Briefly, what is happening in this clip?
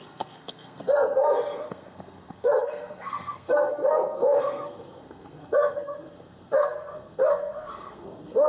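A dog barking repeatedly.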